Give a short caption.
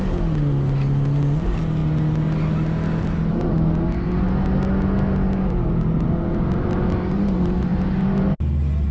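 The 7A-GE four-cylinder engine of a Toyota KE70 Corolla, heard from inside the cabin, revving up and down constantly as the car is driven hard on track.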